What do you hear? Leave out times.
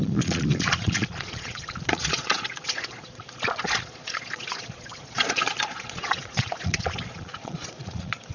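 Shallow water splashing and trickling in quick, irregular splashes and drips.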